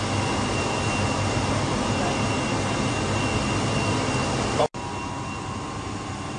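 Steady whooshing hum of commercial kitchen ventilation, with a faint high whine in it. About five seconds in it cuts abruptly to a quieter steady hum.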